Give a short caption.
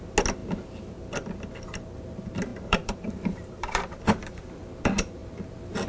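Adjustable wrenches clicking on the water supply line's fitting nut as it is turned tight onto the ice maker's water inlet.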